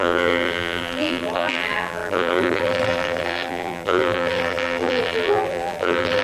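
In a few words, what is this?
pig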